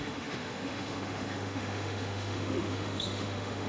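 Steady running water with a low, even hum underneath; a brief faint high tone sounds about three seconds in.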